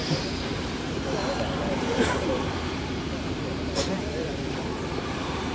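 A group of people doing a breathing drill together, drawing air in through the nose and blowing it out through the mouth: a soft, steady hiss of breath over outdoor background noise.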